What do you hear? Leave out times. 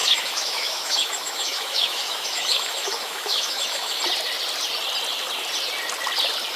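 Stream water flowing and babbling steadily, with small birds chirping throughout, including a high, fast ticking call repeated in short runs.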